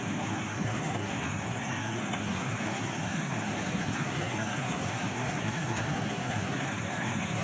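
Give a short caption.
Steady, loud engine-like machine drone that runs on evenly without pauses or changes.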